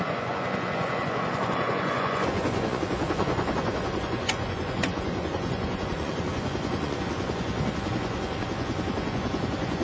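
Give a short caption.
Helicopter in flight.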